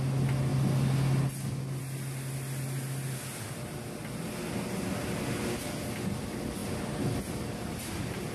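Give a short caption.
Steady machinery noise from an automated bottle palletizing line.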